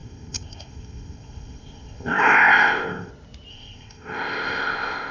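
A person sighs in frustration about two seconds in, then breathes out again more softly a second later. A faint single click comes just before.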